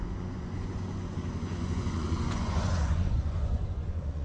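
A motor vehicle's engine running close by on the road, growing louder for a moment about three seconds in as it passes.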